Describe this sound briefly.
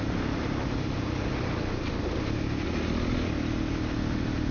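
Enduro motorcycle engine running under way, heard from on the bike.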